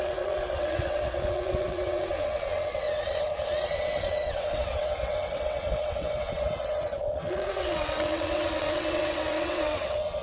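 Huina 1593 RC excavator's small electric motors whining under a steady drone. A second motor tone starts, holds and dies away three times as the boom and bucket move through the dirt.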